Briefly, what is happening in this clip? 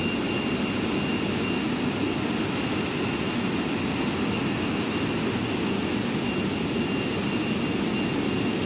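Scalding and plucking machines of a chicken slaughter line running: a steady, loud mechanical drone with a thin, constant high whine over it.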